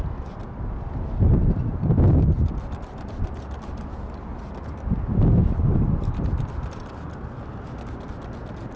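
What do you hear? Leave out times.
Wind rushing over the microphone of a head-mounted camera on a high-rise facade, with several loud low buffeting gusts, over faint scraping of window-cleaning work on the glass.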